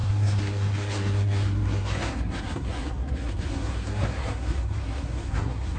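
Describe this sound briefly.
Camouflage netting rustling and scraping as it is stuffed by hand into a fabric bag, with irregular crinkling throughout. Wind rumbles low on the microphone underneath.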